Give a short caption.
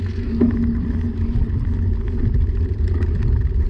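Mountain bike ridden on a dirt trail, picked up by a camera mounted on the bike: a steady low rumble of knobby tyres rolling and wind on the microphone.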